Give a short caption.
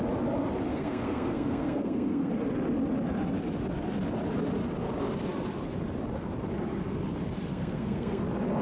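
Distant jet aircraft engine noise, a steady rumble that swells and eases slowly, mixed with wind on the microphone.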